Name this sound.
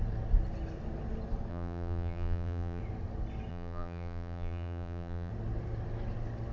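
goose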